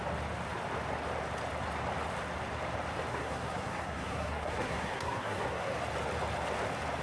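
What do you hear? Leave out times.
Steady wash of water lapping around a small fishing boat, with wind, an even noise without distinct events.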